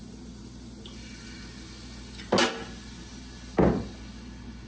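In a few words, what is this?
pepper mill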